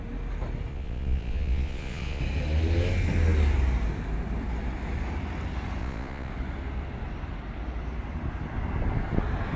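Street traffic on a city avenue: a motor vehicle drives past close by, loudest about two and a half to three and a half seconds in, over a steady traffic rumble. The sound drops off suddenly near the end.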